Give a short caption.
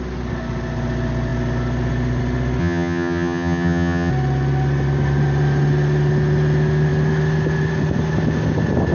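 Renault Trafic van's engine running as the van drives along, a steady hum that grows slowly louder.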